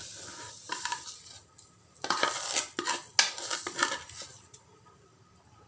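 Semolina poured into simmering water in a frying pan with a soft hiss, then a spatula stirring and scraping against the pan in a quick run of strokes from about two seconds in until nearly five seconds in.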